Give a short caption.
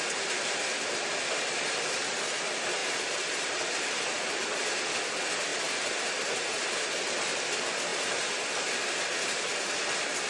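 Puffed corn snack processing machinery running, with the rotating drum and conveyor line giving a steady, loud, even mechanical noise.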